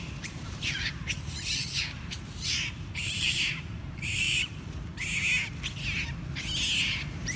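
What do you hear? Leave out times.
Long-tailed macaque screaming.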